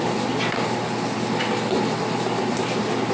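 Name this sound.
baby bottle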